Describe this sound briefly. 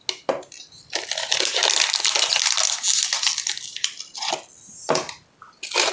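A thin clear plastic candy wrapper being torn open and crinkled by hand, with the foil-wrapped Hershey's Kisses inside rustling as they are handled and pulled out.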